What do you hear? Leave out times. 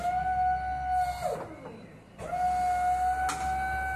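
Hiab truck-mounted crane's hydraulics whining under load as it lifts a slung pallet.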